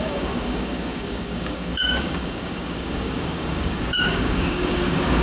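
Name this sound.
cockatiel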